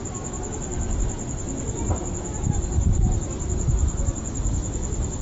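A cricket trilling steadily in a high, rapid pulsing. Faint rustling and soft bumps of cloth being handled come about two to three and a half seconds in.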